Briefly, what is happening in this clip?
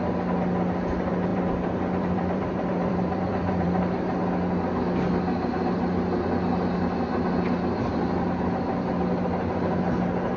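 1943 American Pacemaker 20x48 engine lathe running steadily with a low hum, turning a metal flange.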